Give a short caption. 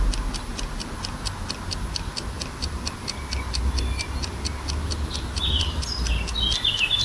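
Mechanical kitchen timer's clockwork ticking quickly and evenly as its dial turns.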